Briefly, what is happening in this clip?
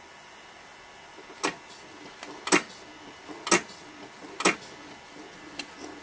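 Rotary microtome sectioning a paraffin-embedded tissue block.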